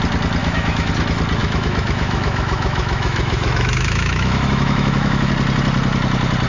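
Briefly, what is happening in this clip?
Massey Ferguson 200 Turf tractor engine running steadily while the tractor drives up onto a flatbed trailer.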